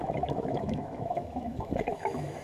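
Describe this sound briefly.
Scuba breathing heard underwater, muffled through the camera housing: short hisses of inhaling through the regulator.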